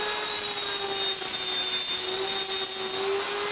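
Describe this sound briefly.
CNC router's spindle running and cutting a hole in the workpiece: a steady high whine with a cutting hiss, its pitch sagging and recovering several times as the bit takes load.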